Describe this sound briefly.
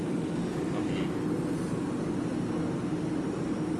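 Steady machine hum of a laser welding machine's cooling fan and water-cooling system running.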